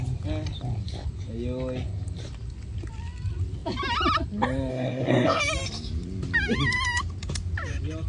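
Baby macaques calling: a series of short, high-pitched, wavering coos and squeals. The loudest and highest come about halfway through and again near the end.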